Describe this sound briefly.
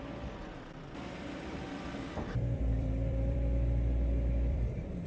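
Diesel engine of a JCB telehandler running under load as its bucket works jammed dung out of a tipping trailer.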